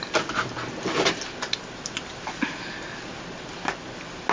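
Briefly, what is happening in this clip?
A plastic gallon water jug being handled and its cap twisted open: a scatter of light crinkles and clicks.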